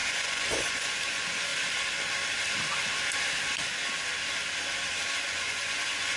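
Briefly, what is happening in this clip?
Steady hiss, with a few soft low knocks and light clicks scattered through it.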